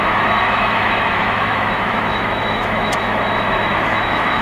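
Boeing 767-300's jet engines running at idle: a steady rushing noise with a thin, high whine held on one pitch.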